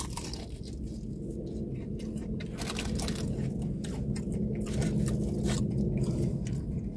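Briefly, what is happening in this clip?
Close-up biting and chewing of crunchy fried food, with many short crisp crackles scattered through it over a low steady hum.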